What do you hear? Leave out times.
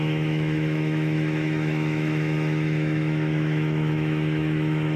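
Small tourist riverboat's motor running at a steady cruising speed, one constant engine tone that does not rise or fall.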